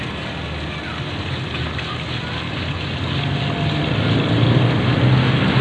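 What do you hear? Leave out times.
Electric booster water pump running with a steady hum while it is kept on by its flow switch, with water splashing and pouring into a plastic tub.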